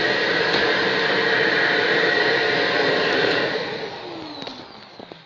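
Shark NV801UKT Lift-Away upright vacuum cleaner running steadily with its hose come loose, not fully pushed in. About three and a half seconds in its motor winds down with a falling whine, followed by a few light clicks.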